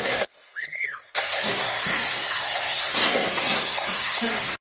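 A steady rushing noise, broken about half a second in by a short quieter stretch with a single rising-then-falling whistle. The sound cuts off suddenly near the end.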